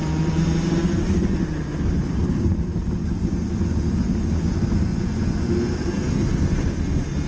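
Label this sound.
kart engine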